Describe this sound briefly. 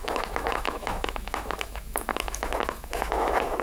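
Long fingernails tapping quickly on a small cardboard box.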